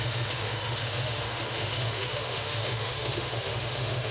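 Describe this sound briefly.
Ford Mustang 5.0 V8 idling steadily, heard up close.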